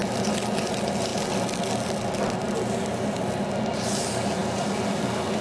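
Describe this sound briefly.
Beef sizzling on a charcoal grill, a steady hiss with a few faint clicks.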